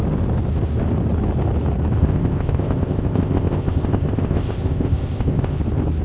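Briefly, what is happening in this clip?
Heavy wind buffeting on the microphone of a moving motorcycle, with a motorcycle engine droning underneath at a steady cruising speed.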